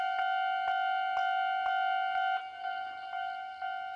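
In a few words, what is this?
level crossing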